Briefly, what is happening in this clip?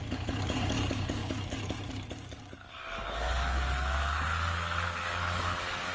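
Vittorazi Moster single-cylinder two-stroke paramotor engine running at low throttle with distinct firing pulses.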